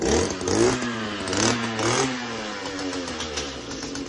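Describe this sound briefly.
Echo two-stroke string trimmer engine running after a cold start with the choke off.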